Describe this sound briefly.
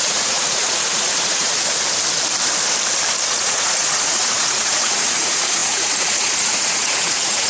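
Small forest creek rushing over rocks with a low waterfall: a steady, even rush of water.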